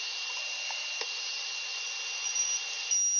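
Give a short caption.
Ozito mini disc sander's small electric motor running steadily with a high whine, with a few brief louder surges in the first part.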